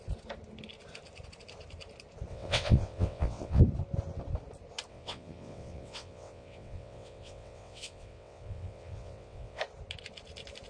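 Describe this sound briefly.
Hand tools at work on spark plugs being put back into the engine.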